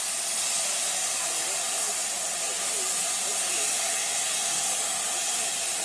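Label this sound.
steam locomotive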